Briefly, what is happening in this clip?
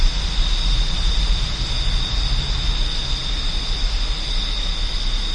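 Wind blowing in low, uneven gusts, with crickets trilling steadily in two high tones.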